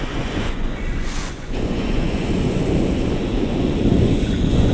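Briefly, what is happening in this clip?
Wind buffeting the microphone of a camera held out from a tandem paraglider in flight.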